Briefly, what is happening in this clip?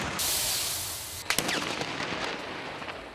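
Explosions: the fading rumble of one blast.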